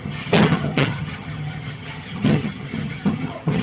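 Handheld whiteboard eraser rubbing across a whiteboard in several short, faint strokes, the strongest about half a second and a second in.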